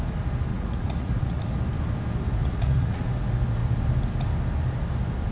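Computer mouse button clicking in quick press-and-release pairs, four times, over a steady low hum.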